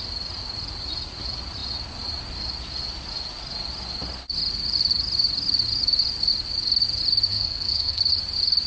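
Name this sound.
cricket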